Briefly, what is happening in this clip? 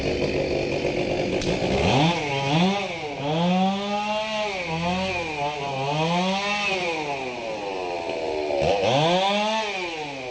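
Two-stroke chainsaw run high in a tree.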